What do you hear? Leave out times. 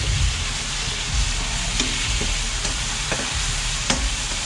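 Onion, tomato, garlic paste and green seasoning sizzling in hot oil in a pot as they are stirred.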